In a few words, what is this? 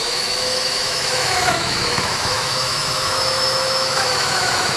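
domino joiner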